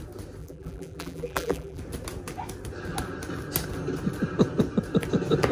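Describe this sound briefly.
A cat playing with a feather wand toy on a blanket: scattered light taps and rustles.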